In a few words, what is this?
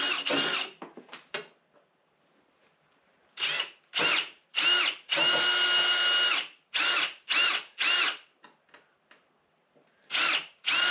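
drill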